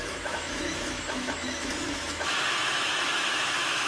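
Anycubic FDM 3D printer running, its stepper motors whining in shifting tones as the print head moves. About halfway through, this gives way to a steady hiss.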